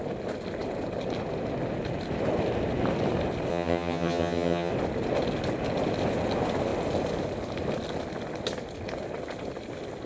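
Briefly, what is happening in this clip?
Mountain bike rolling fast down a dirt forest singletrack, heard from on board.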